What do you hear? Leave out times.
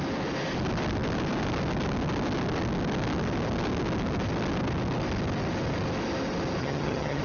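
Loud, steady jet-engine noise with a constant faint whine, mixed with wind buffeting the microphone.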